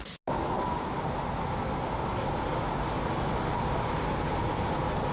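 Steady street background noise, a constant traffic rumble and hiss, rising in abruptly just after a brief burst near the start.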